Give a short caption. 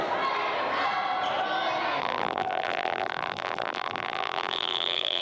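Spectators chattering in a gymnasium during a basketball game, with a basketball bouncing on the hardwood floor now and then.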